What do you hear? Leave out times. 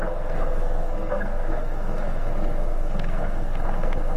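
Steady wash of water and wind noise aboard a small boat at sea, with a low continuous hum underneath.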